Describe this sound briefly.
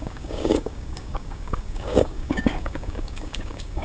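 Close-miked eating of boiled eggs in soy sauce: wet chewing and mouth sounds, with irregular clicks of a metal spoon against the ceramic bowl.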